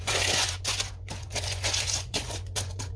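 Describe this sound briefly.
Baking-paper liner crinkling and rustling in quick bursts as dough is pressed into a paper-lined tin by hand.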